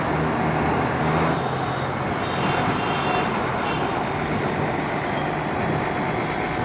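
Heavy road traffic of trucks, buses and cars heard from a moving electric bike: a steady, loud rush of road noise, with a low engine hum early on and a few brief high tones around the middle.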